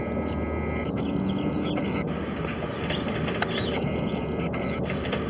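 Outdoor background noise with a few faint, high bird chirps scattered through it.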